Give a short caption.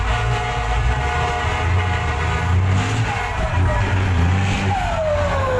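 Ten-wheel diesel trucks running and revving hard as they pull away, a deep engine rumble throughout with black exhaust smoke from one truck.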